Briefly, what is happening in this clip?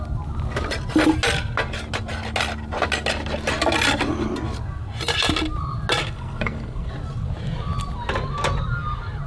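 Cookware and utensils clattering as camp cooking gear is rummaged through and handled, in irregular knocks and clinks.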